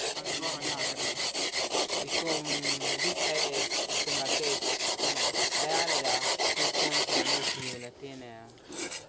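Hand saw with a carbide abrasive-grit blade sawing through a hard, high-fired clay brick: quick, even back-and-forth strokes, about five a second, that stop about eight seconds in.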